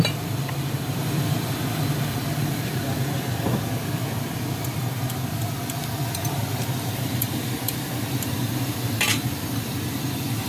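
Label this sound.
vehicle engine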